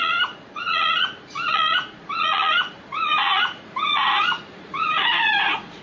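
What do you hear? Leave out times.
Sedated puppy crying during ear cropping.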